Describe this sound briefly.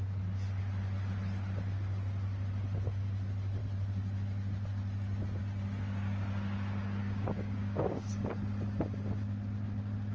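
A car driving, heard from inside the cabin: the engine and road noise make a steady low hum.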